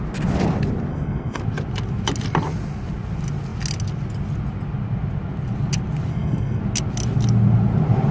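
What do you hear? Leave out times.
Hand socket ratchet clicking in short runs while glow plugs are worked loose from a diesel cylinder head, with scattered metal-on-metal clinks of the tool and socket.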